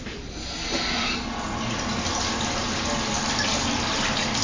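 Tap water running steadily into a sink, starting about half a second in.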